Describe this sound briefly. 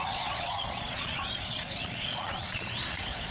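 Small birds chirping in a steady, busy chorus.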